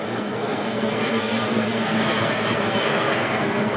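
The two-stroke outboard motors of six racing boats are running together at full throttle as the boats speed toward the flying-start line. Together they make a steady drone that grows slightly louder.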